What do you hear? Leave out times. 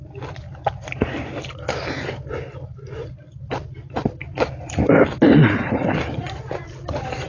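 Close-miked chewing of a person eating rice, spicy pork ribs and gravy, with many wet clicks and crunches from the mouth.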